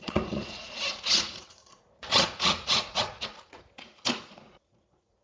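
Clicks and knocks of an electrical wall outlet being handled and fitted into its box, with a run of about eight sharp clicks at roughly three a second that stop abruptly.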